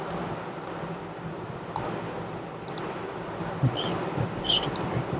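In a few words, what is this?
computer mouse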